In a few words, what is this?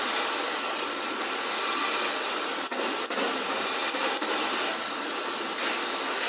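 factory machinery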